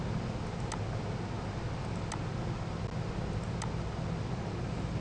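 Computer mouse button clicks, five single sharp clicks spaced about a second and a half apart, over a faint steady low hum.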